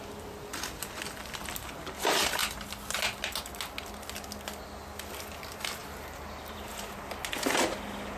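Footsteps crunching over rubble and debris, with a handful of sharp cracks and crackles: a cluster about two to three seconds in and another near the end.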